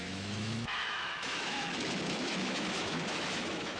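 Lorry driving over cobblestones: its engine note rises for about a second, then a loud, steady rushing noise takes over.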